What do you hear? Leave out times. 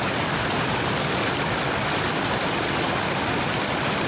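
Steady rush of flowing river water, the South Fork Skokomish River.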